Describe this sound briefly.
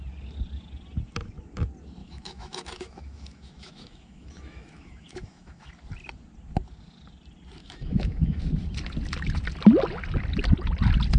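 Water splashing and trickling in irregular surges, with scattered clicks and knocks.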